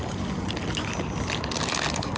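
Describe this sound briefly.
A plastic bag of baby carrots crinkling and rustling in the hands as the carrots are shaken out, with scattered crackles, over a steady low rumble.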